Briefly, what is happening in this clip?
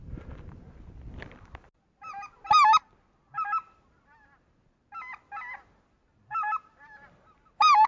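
Geese honking: a series of short, clear honks, a few of them much louder than the rest, with silence between.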